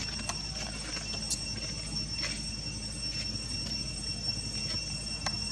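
Steady high-pitched drone of insects, two unbroken high tones, with scattered short crackles of dry leaves being stepped on and handled by the monkeys.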